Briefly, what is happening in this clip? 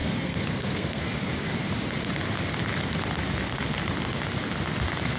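Wind blowing through bare trees ahead of an approaching storm, with low wind buffeting on the microphone and scattered sharp ticks.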